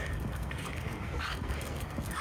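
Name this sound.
dog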